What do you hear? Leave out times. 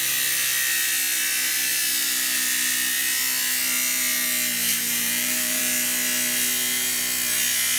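Cordless Milwaukee angle grinder with a cut-off disc running under load, cutting through the steel of a gas water heater.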